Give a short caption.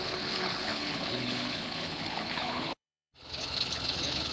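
A truck engine idling steadily, heard from inside the cab.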